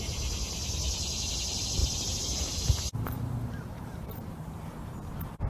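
Steady, high-pitched chorus of insects buzzing outdoors, cut off suddenly about two and a half seconds in, leaving faint outdoor background noise.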